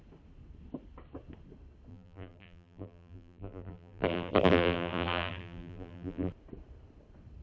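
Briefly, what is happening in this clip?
Neighbourhood fireworks going off: repeated loud booms with rumbling echoes.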